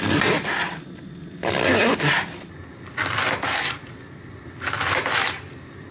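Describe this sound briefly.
A gas hob igniter clicks rapidly about half a dozen times.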